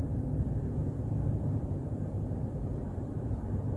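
Steady low rumble of background noise with no speech.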